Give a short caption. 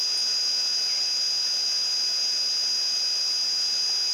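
Steady background noise: an even hiss with a constant high-pitched whine and a fainter low hum, and no distinct sounds over it.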